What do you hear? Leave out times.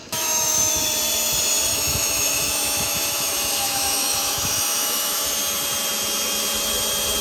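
Cordless drill boring a long bit into a log fence rail.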